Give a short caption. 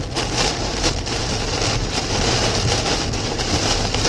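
Torrential rain pelting a moving car's roof and windshield, heard from inside the cabin as a dense, steady hiss.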